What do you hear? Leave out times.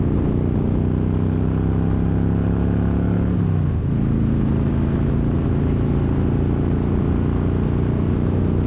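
Harley-Davidson Ultra Classic's V-twin engine accelerating through the gears.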